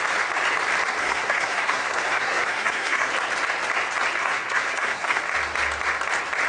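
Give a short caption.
A string orchestra's final chord dies away.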